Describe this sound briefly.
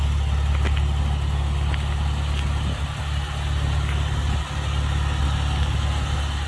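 The 2009 Toyota FJ Cruiser's 4.0-litre V6 idling steadily, with a constant low hum.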